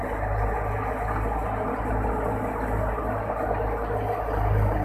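Tractor engine running steadily, driving a wheat thresher: a constant low drone with a dense mechanical noise over it.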